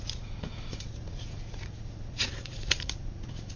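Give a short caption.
Trading cards being slid into soft plastic sleeves and rigid plastic holders: faint, scattered rustling and scraping of plastic.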